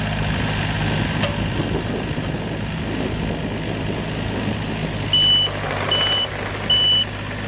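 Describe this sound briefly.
John Deere 35D compact excavator's diesel engine running steadily as the machine tracks on pavement.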